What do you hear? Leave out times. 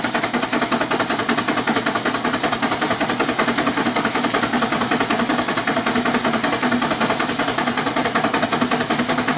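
6 hp Advance steam traction engine running hard under load on a belt-driven dynamometer, its exhaust beating from the smokestack in a rapid, steady staccato.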